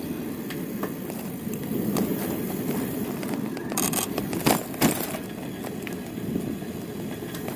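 Steady low rumble of a bicycle ride, with two sharp knocks or rattles about four and a half seconds in.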